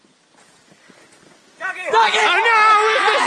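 About two seconds of faint background, then loud, high-pitched voices of several young men yelling at once, with no clear words.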